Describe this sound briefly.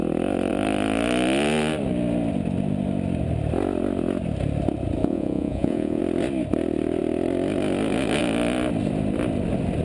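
2016 Yamaha YZ250F's four-stroke single-cylinder engine, ridden hard: it revs up and falls back over and over, the pitch climbing through each gear and dropping at shifts and corners.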